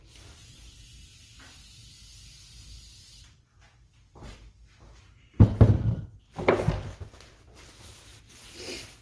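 Workshop handling sounds: a steady spraying hiss for about three seconds, then a few loud clunks and knocks of parts being handled a little past halfway, and a smaller knock near the end.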